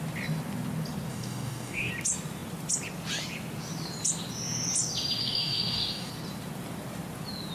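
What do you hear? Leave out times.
Birdsong: short, sharp, high chirps scattered throughout.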